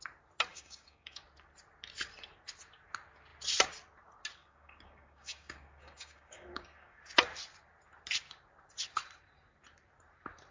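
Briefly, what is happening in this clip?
Tennis balls struck by rackets and bouncing on a hard court during a rally: sharp pops at irregular intervals.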